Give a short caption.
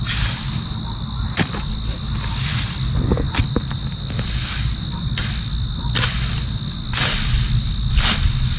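A long-handled digging tool chopping into dry garden soil.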